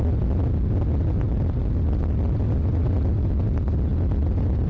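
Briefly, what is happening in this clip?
Fiberglass bass boat running flat out across open water: a loud, steady, deep rumble of wind buffeting the microphone, with the outboard motor and the hull on the water underneath it.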